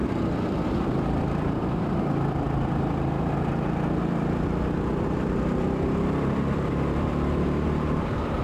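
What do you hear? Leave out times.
Onboard sound of a Kombikart Eco rental kart's 200cc, 6.5 HP Honda GX200 single-cylinder four-stroke engine running under load, its pitch slowly rising and falling as the kart speeds up on the straights and slows for the corners.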